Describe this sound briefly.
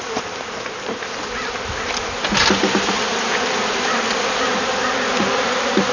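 Honey bee swarm buzzing in a steady, dense hum.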